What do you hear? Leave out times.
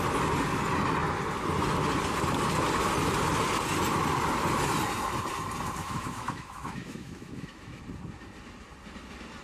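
WDP4 diesel-electric locomotive, with its EMD two-stroke V16 engine, passing at high speed.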